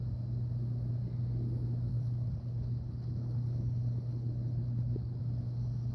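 A steady low mechanical hum with a light even hiss, unchanging throughout.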